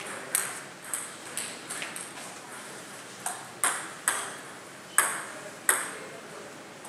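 Sharp clicks of a table tennis ball on bat, table and floor, ringing a little in a large hall. Near the start a run of fading, quickening clicks, as of a ball bouncing to rest, is followed by a few louder single clicks spaced about half a second or more apart.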